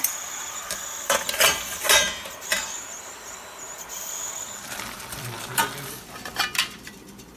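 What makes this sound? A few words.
knife chopping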